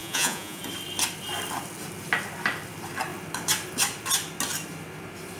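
Metal spoon scraping and clinking against a steel pan while stirring dry semolina with butter, in short irregular strokes about twice a second that stop about four and a half seconds in.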